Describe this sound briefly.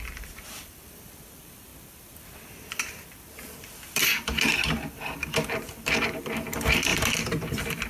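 Plastic Lego Technic parts clicking and rattling as they are handled, snapped together and moved, including a jointed arm with a saw-blade attachment.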